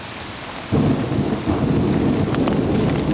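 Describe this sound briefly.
Heavy rain pouring during a supercell thunderstorm.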